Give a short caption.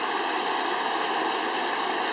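Forest stream swollen with muddy floodwater after heavy rain, rushing steadily.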